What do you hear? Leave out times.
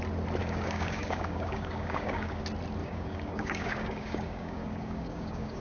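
A fish being played and landed into a kayak.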